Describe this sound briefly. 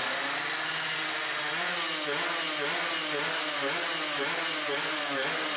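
Kawasaki Ninja FFA drag bike's two-stroke single-cylinder engine free-revving on the stand.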